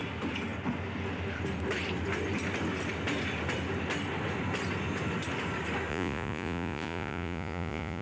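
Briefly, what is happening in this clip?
Pakistan Railways GMU-30 diesel locomotive 4717 approaching, its engine running with a steady low hum that grows louder.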